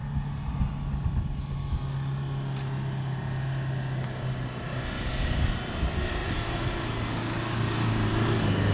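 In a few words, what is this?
4WD engine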